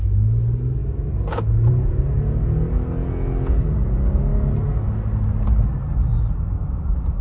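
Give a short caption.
Jeep Wrangler engine and road noise heard from inside the cabin.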